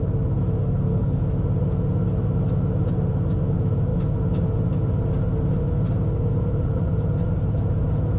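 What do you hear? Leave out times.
Allis-Chalmers 7095 tractor's diesel engine running steadily under load while pulling a forage harvester through hay. It is heard from inside a cab lined with two layers of sound-deadening mat.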